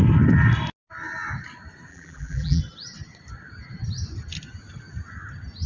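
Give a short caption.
Crows cawing over and over, with small birds chirping in quick rising notes, over bursts of low rumble on the microphone.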